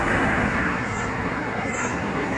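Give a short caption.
Road traffic going by.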